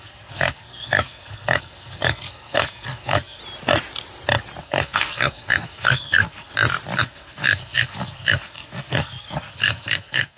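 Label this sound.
tsessebe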